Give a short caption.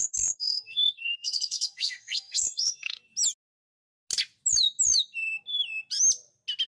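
Male tledekan gunung (hill blue flycatcher) singing: loud, fast phrases of high-pitched warbling and chirping notes, one after another with short pauses between them.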